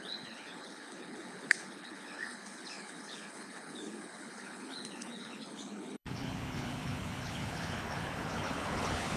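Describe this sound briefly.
Outdoor ambience recorded on smartphone microphones: birds chirping over a quiet hiss.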